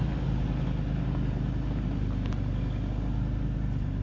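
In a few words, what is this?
vehicle engine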